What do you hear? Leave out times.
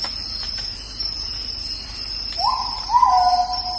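A bird calling a short series of about four clear whistled notes, each stepping a little lower in pitch, over a steady high-pitched drone of insects.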